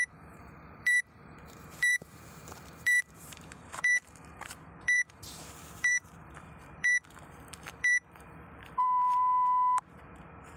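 Workout interval timer counting down: nine short high beeps about one a second, then one long, lower beep lasting about a second that signals the start of the first work round. A steady hiss runs underneath.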